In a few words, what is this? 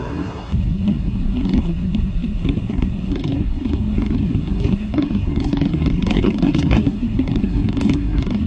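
tractor engine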